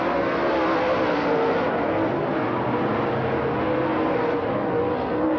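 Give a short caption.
Loud, continuous motor-vehicle engine noise, its pitch wavering up and down.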